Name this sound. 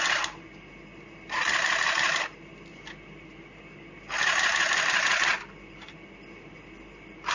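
sewing machine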